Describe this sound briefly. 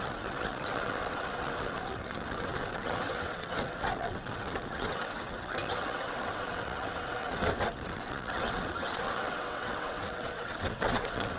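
RC buggy driving over icy, snowy ground, heard from on board: steady drivetrain gear noise and tyre rumble, broken by frequent knocks and jolts from bumps.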